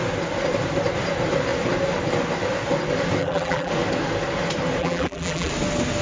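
Flour mill machinery running, close to a roller mill grinding wheat: a loud, steady mechanical din with a constant hum. About five seconds in it drops out for an instant and then carries on.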